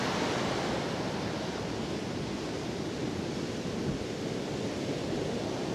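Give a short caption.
Ocean surf breaking on a sandy beach.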